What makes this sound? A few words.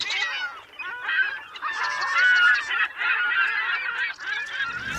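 street ambience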